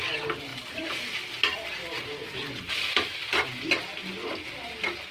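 Beaten eggs sizzling in a metal frying pan while a metal spoon stirs and scrapes them, clicking and tapping against the pan several times.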